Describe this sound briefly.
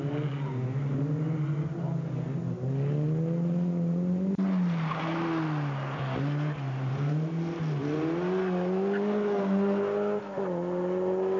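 Racing car engine driven hard, revving up and down over and over.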